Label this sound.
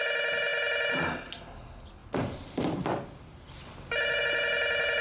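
telephone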